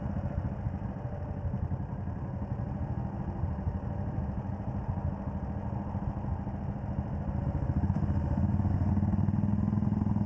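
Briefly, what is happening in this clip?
Classic motorcycle engine ticking over.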